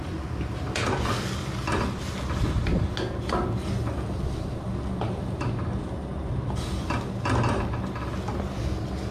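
A wooden spatula stirring and tossing noodles in a small wok, scraping and knocking against the pan at irregular moments, loudest near the end, over a steady low rumble.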